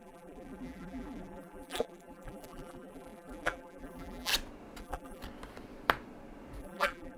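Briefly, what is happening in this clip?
Tarot cards being laid and turned over by hand on a cloth-covered table: soft sliding and brushing of card stock.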